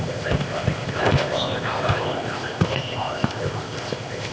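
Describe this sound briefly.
Nohejbal (futnet) ball being kicked and bouncing on clay courts: a series of sharp thuds at irregular intervals.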